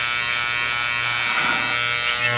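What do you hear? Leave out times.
Corded electric hair clippers buzzing steadily while trimming a man's eyebrows.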